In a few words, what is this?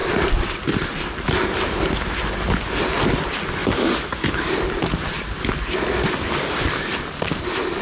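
footsteps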